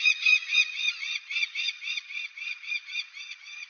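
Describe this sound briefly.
Peregrine falcon calling.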